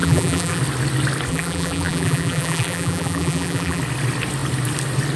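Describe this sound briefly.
Mini samosas deep-frying in hot ghee on a low flame: a steady bubbling sizzle. A steady low hum runs underneath.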